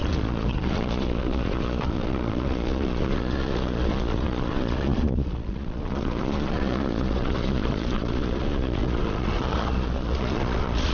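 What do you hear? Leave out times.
Mountain bike riding down a muddy, stony track.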